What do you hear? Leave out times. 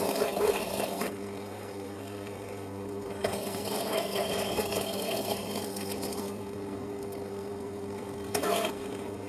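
Myford lathe running with a drill in the tailstock chuck boring into a metal coupler. The motor and headstock hum stays steady.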